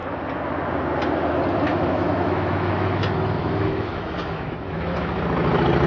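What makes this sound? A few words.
engine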